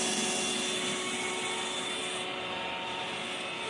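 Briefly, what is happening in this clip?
iRobot Roomba i3 robot vacuum running: a steady whirr of its vacuum motor and brushes with a held droning hum, heard from a camera riding on the robot.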